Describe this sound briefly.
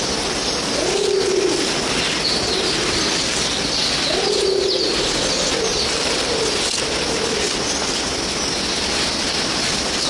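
A pigeon or dove cooing.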